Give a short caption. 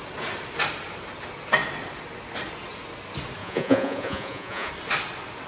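Keck SK 11 packaging machine running on test.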